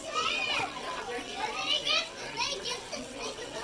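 Young children talking and calling out in high voices that swoop sharply up and down in pitch.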